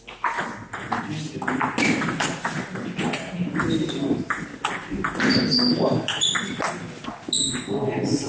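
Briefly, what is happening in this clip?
Celluloid-type table tennis ball clicking off rubber bats and the table in rallies: a run of sharp, irregular clicks with short gaps, amid voices of people talking in the hall.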